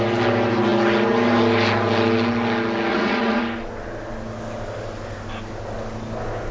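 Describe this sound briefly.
Diamond DA-42 twin-engine propeller plane climbing out low overhead, its two engines loud and steady.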